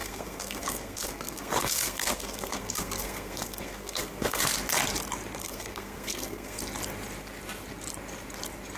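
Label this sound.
papad crunching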